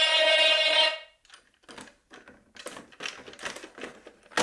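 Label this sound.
toy horn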